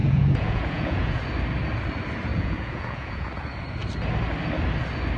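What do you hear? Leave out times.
Street noise picked up by a phone microphone, with road traffic and a low rumble.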